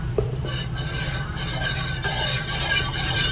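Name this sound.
spoon stirring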